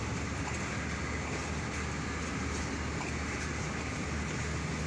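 Green Line Express passenger train heard trackside: a loud, steady rumble with a low hum underneath.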